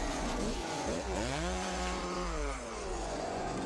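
A chainsaw's two-stroke engine is revved hard about a second in, held at high revs, then let fall back toward idle near the end.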